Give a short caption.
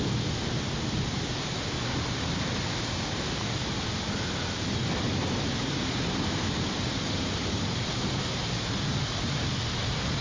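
Double-stack intermodal well cars of a freight train rolling past close by: a steady, loud noise of steel wheels on rail.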